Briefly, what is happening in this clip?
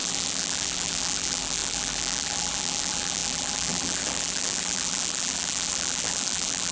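Sawmill machinery running steadily, heard as a loud, even hiss.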